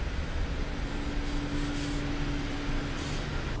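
Steady low hiss of room noise with a faint hum in the middle and a few soft rustles. A man starts singing right at the end.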